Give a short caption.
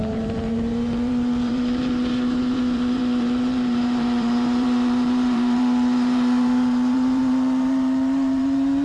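Kawasaki ZX-6R 636's inline-four engine running at high revs on a race track, heard from a helmet chin-mounted camera over steady wind rush.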